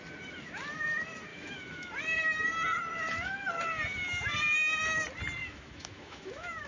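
Stray cats meowing over and over, with about six drawn-out meows that rise and fall in pitch. They are hungry cats begging for food. A dull low thump comes near the end.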